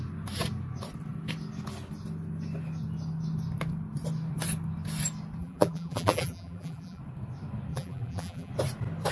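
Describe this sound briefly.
A hand mixing cooked instant noodles with spice paste in a stainless steel plate: irregular wet squishes and clicks of fingers and noodles against the steel, over a faint low hum.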